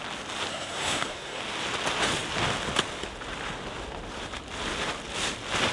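Nylon fabric of a Naturehike one-person instant tent and a plastic groundsheet rustling and crinkling as the tent is pulled out and shaken open, in irregular swishes with several louder bursts.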